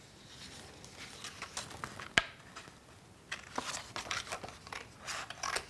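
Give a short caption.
Scissors cutting paper.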